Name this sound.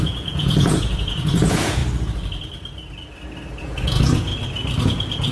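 truck engine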